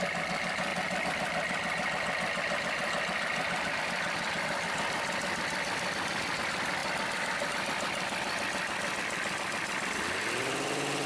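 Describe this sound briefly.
Freshly rebuilt Chevrolet 6.5 L turbo-diesel V8 running on a test stand, idling with diesel clatter.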